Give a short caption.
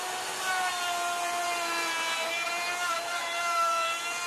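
Handheld router fitted with a roundover bit, routing the edges of holes in plywood: a steady motor whine over the hiss of cutting.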